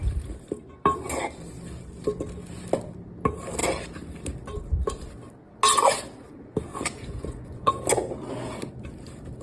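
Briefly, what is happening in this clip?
Metal spoon clinking and scraping against a stainless steel mixing bowl while cauliflower florets are tossed in sauce.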